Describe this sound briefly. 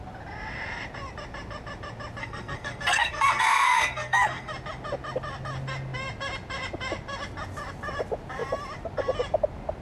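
Red junglefowl rooster calling.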